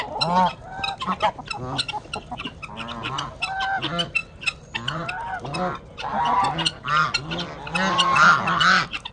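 A flock of domestic geese honking again and again, many calls overlapping, louder towards the end. Sharp clicks are mixed in among the calls.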